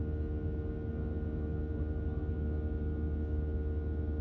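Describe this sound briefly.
Boeing 737-700's CFM56-7B jet engines running steadily: a constant low rumble with several fixed whining tones above it, neither spooling up nor down.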